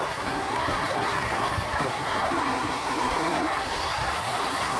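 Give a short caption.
Road noise from a moving vehicle: steady engine and tyre rumble with wind on the microphone, plus a few brief knocks.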